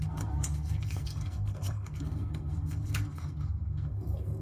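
Hands working on a potted orchid, making scattered light clicks and rustles over a steady low hum.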